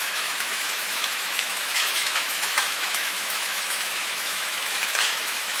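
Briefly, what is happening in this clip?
Steady rain: a dense, even hiss of falling drops.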